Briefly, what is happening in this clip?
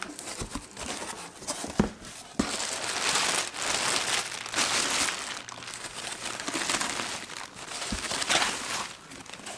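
Plastic bag crinkling and rustling inside a cardboard box as a piece of dry rock is unpacked.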